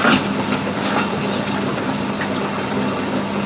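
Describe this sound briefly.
Pressure cooker on the stove giving a steady hissing, bubbling noise.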